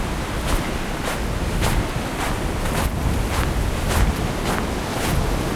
Content warning
I recorded this sound while walking to the firth of forth in Scotland near the town of Kirkcaldy. In the distance you can hear dogs barking.
seaside, waves, shore, beach, water, sea, coast, wave